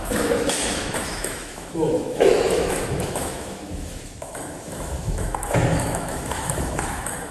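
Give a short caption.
Table tennis balls clicking off bats and tables again and again during rallies, with people talking in the background.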